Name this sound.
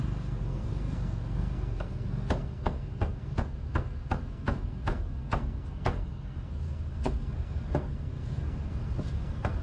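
cleaver chopping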